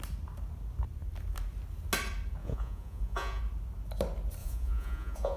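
Clear plastic ruler being picked up and laid down on paper: a few sharp clacks and taps, the loudest about one and a half seconds in, followed by a ballpoint pen scratching on the paper.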